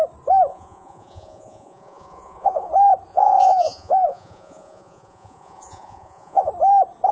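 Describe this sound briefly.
Spotted dove (tekukur) cooing.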